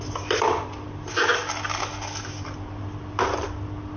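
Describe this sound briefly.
A few short clinks and knocks of metal tools and fittings being handled on a stone countertop.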